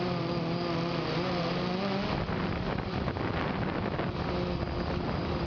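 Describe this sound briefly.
DJI Phantom 1 quadcopter's four electric motors and propellers whining steadily, heard from the GoPro on its own frame over a constant hiss of propeller wash. The pitch wavers up and down now and then as the motor speeds change in flight.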